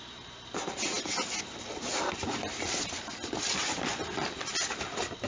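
Cardboard plastic-model kit box and its paper painting-guide sheet handled and turned over in the hands: a run of irregular rustling and scraping strokes that starts about half a second in.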